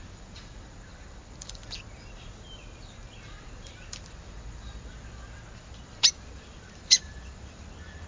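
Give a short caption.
Birds at a ground feeding spot with European starlings: scattered short chirps and calls, broken by a handful of sharp clicks. A steady low rumble runs underneath.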